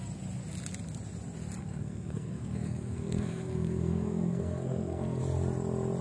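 A motor vehicle's engine running steadily, growing louder from about halfway through, over light rustling and clicks of footsteps in grass.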